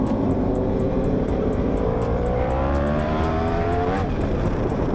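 Sportbike engine accelerating hard: its pitch climbs steadily for about three seconds, then drops sharply close to four and a half seconds in at an upshift. Heavy wind noise runs under it.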